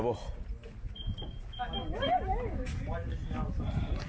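Voices, one with a wavering, gliding pitch in the middle, over a steady low rumble of movement and wind on the microphone.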